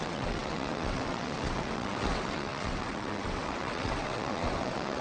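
Steady wash of river water stirred up by passing motor yachts, with a faint boat-engine hum and wind buffeting the microphone.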